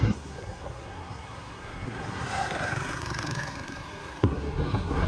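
Wind rumbling on the microphone of a moving bicycle, cut off abruptly just after the start to quieter road traffic, with a motorbike engine swelling and fading. The wind rumble returns abruptly about four and a half seconds in.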